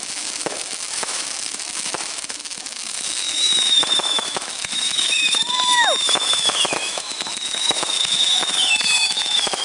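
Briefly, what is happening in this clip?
Fireworks display: aerial shells bursting and crackling in a dense run of pops and bangs.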